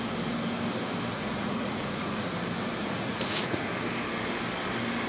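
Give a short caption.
Steady hum and rushing noise of refrigeration and air-conditioning machinery, with a low drone underneath.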